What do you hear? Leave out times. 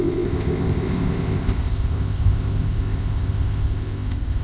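Karosa C734.20 bus's diesel engine heard from inside the cabin while driving, over a heavy low road rumble.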